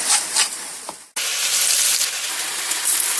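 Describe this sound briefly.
Potato slices deep-frying in hot oil in a wok: a steady sizzle, with a spatula now and then scraping and knocking against the pan as the chips are stirred.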